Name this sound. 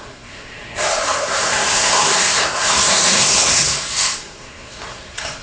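electric drill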